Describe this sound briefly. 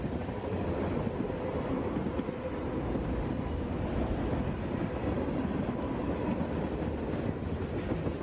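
Norfolk Southern freight train rolling past at close range: tank cars, covered hoppers and autoracks clattering steadily, their wheels clicking over rail joints.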